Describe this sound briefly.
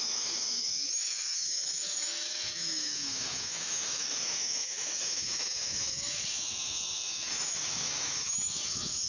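Angle grinder with a cut-off disc cutting through a metal tube.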